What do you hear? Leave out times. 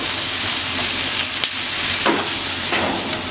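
Sliced pork and onions sizzling steadily in a frying pan while being stir-fried with wooden chopsticks, which clack and scrape against the pan a dozen or so times.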